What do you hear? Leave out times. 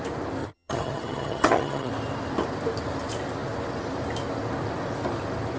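Curd-marinated chicken pieces plopping wetly into thick onion-tomato masala in a nonstick kadhai, over a steady sizzle.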